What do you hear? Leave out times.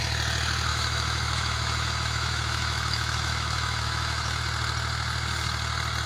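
Al-Ghazi 65 HP diesel tractor engine running steadily under load while pulling a rotavator through the soil, a low drone that slowly fades as the tractor moves away.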